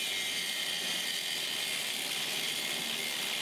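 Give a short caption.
Angle grinder cutting a steel railroad spike, running with a steady high whine.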